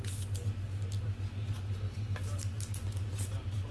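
Steady low hum with scattered light clicks and rustles of trading cards and foil pack wrappers being handled.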